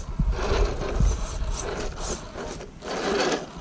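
Electric RC rock crawler's motor and geared drivetrain working under load, with uneven scrabbling and clicking as its tyres try to grip a slippery rock.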